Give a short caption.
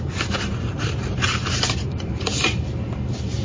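Photocards and poca album packaging being handled: a run of light rustles, taps and clicks.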